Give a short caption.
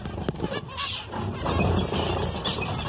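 A flock of zebra finches calling, a dense chatter of many short calls overlapping.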